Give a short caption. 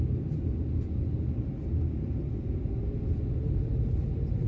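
Boeing 777 cabin noise while rolling on a wet runway: a steady low rumble from the engines and the ground roll.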